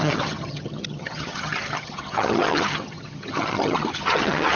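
Shallow water splashing and sloshing in irregular surges, loudest about two and a half and four and a half seconds in.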